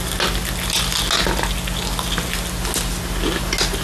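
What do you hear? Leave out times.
A person biting and chewing crispy-coated fried chicken wing: scattered crunches and clicks.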